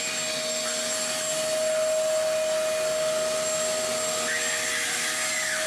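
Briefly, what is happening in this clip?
Vacuum cleaner motor running steadily, a constant whine over an even rushing hiss, with no change in speed.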